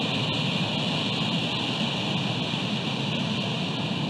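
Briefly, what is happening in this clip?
Steady rushing noise of wind and ocean surf on an exposed outdoor nest-camera microphone, even and unbroken throughout.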